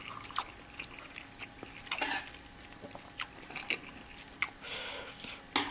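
Spoon and chopsticks clicking and scraping against a stone soup bowl, with soup stirring and a few short wet rustles as a piece of kimchi is lifted.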